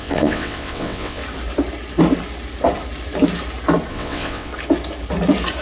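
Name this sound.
stirring spoon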